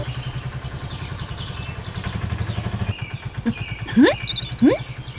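A vehicle engine running with a steady, rapid low throb that drops away about two and a half seconds in. It is followed by three quick rising sweeps, the loudest near the middle of the run.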